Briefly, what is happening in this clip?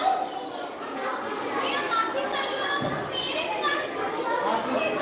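Many children talking and calling out at once, an overlapping babble of kids' voices.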